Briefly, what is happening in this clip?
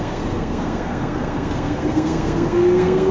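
Odakyu 9000 series electric train running on the line: a steady rumble of wheels on rail.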